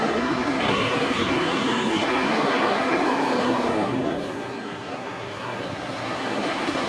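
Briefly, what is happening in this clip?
Road traffic: a steady wash of cars and motorcycles.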